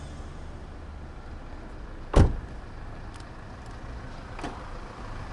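A car door shuts with one loud, sharp thump about two seconds in, over a steady low rumble; a softer knock follows a couple of seconds later.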